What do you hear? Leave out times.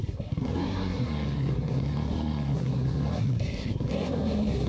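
Engine of a bored-out Suzuki RM motocross sidecar outfit being revved up and down repeatedly.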